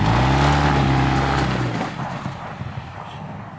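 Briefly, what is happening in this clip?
2017 Jeep Renegade Trailhawk's 2.4-litre four-cylinder engine revving up and down as the Jeep spins doughnuts in deep snow.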